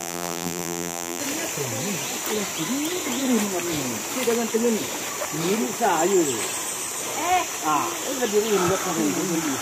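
A steady high-pitched drone of forest insects, with faint voices of people talking at a distance over it through most of the clip.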